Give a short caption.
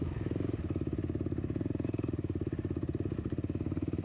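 Yamaha off-road dirt bike engine running hard under load, revs rising and falling with the throttle, with clatter from the bike over rough ground.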